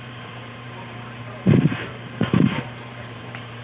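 Launch communications audio feed, band-limited and open between calls: a steady low electrical hum with hiss, broken by two short loud bursts a little before and just after the middle.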